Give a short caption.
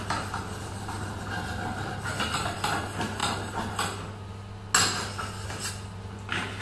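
Steel rubber tapping knife blade scraped and rubbed back and forth over a gritty cloth-covered surface, with small clicks throughout.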